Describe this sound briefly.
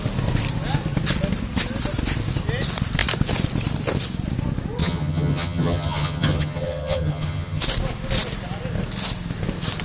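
Trials motorcycle engines running on a wooded slope.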